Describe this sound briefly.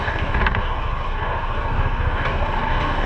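Motorcycle engine idling steadily while stopped, with three louder swells of noise that rise and fade.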